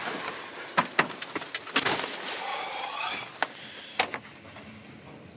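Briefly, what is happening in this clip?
Double-stack container cars of a CN freight train rolling past, a steady low rumble of wheels on rail, muffled from inside a car.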